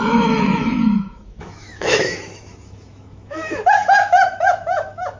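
A person gives a long exclaiming cry that rises and falls in pitch, then breaks into laughter, a quick run of short 'ha-ha' bursts from about halfway through.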